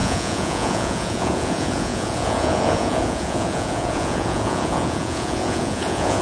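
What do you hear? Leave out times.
Tunnel boring machine's cutterhead turning against the rock as it breaks through into the shaft: a loud, steady grinding rumble.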